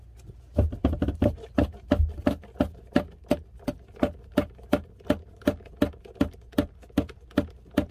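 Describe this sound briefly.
Hand screwdriver turning a long stainless steel screw into the drilled-out plastic of a Dometic Sealand RV toilet's pedal mechanism.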